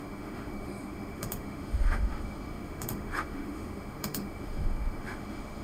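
Computer mouse button clicks: a single click about one and a half seconds in and quick double clicks around three seconds and just after four seconds, with a couple of low thumps in between. A faint steady high-pitched whine runs underneath.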